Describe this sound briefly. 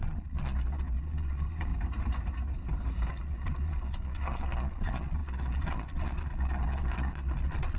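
Wind rumbling on the microphone of a GoPro mounted on a moving bicycle, with frequent short clicks and rattles.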